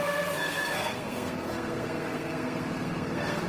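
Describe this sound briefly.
Delta ShopMaster band saw running with a steady motor hum, its blade cutting into a coconut's husk and shell.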